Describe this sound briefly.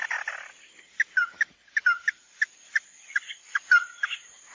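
Tikusan mata merah crakes, male and female, calling. Sharp single notes alternate with several bouts of fast, falling calls that run into a rapid trill on one pitch.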